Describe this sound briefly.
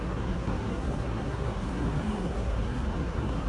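Street traffic noise, a steady hiss and rumble of vehicles.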